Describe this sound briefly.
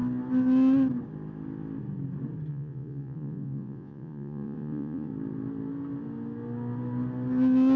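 Honda S2000 race car's four-cylinder engine, heard from inside the cabin, pulling hard on a track lap. Its pitch rises and falls as it is worked through the gears, with several short, loud peaks at high revs.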